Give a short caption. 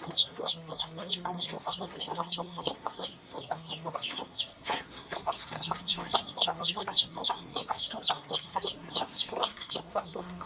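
Newly hatched bantam chicks peeping in fast runs of high, falling chirps, over the steady low clucking of bantam hens.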